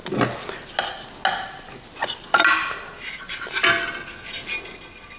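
Metal clicks and clinks as the blade guard is worked loose and lifted off an old Rockwell 368 circular saw with a screwdriver: about half a dozen sharp knocks at uneven times, a couple of them ringing briefly.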